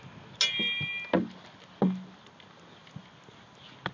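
Sword-and-shield sparring blows: a metal clang about half a second in that rings on for about half a second, then two duller knocks of blows landing on wooden shields, the second about two seconds in.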